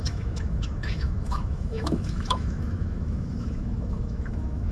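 Scattered small pops, drips and plops of water at the surface of a calm pond, a dozen or so spread irregularly, some with a short ping, over a steady low rumble.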